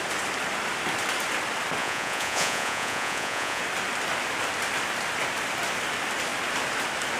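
Steady rain hiss with a few sharper drop ticks now and then.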